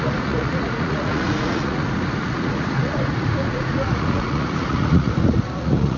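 Steady road and engine noise of a coach travelling at motorway speed, with faint voices in the background. There are a few low bumps just before the end.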